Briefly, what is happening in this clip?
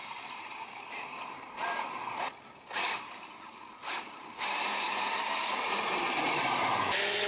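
Traxxas X-Maxx 8S RC truck with circular saw blades for wheels, its brushless motor driving the steel blades across lake ice: a loud, continuous grinding scrape like a power tool, broken by several abrupt cuts.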